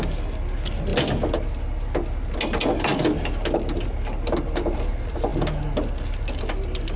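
Steel tow chain clinking and rattling in irregular bursts as it is fed and wrapped by hand around a truck's running gear, over a steady low engine drone.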